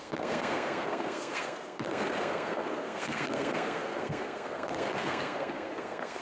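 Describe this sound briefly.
Kimbolton 'Samurai' 19-shot firework cake firing, whirling silver tails rising to purple peony bursts.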